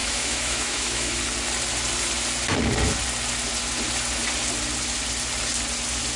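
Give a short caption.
Tomatoes, onions and eggs frying in a pan, sizzling steadily, with a few sharp knocks and taps.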